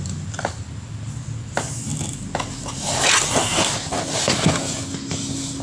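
Cardboard scratching and rustling as a kitten shifts and paws inside a box: scattered scrapes, a brief rushing scrape a little after three seconds, and two sharp clicks about a second later, the loudest sounds.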